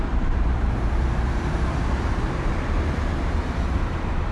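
Road traffic: cars driving past on a road, a steady rumble with tyre noise.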